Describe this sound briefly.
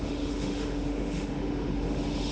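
Steady drone of a 2002 Orion VII CNG transit bus running, heard from inside the passenger cabin: an even rumble with a constant hum.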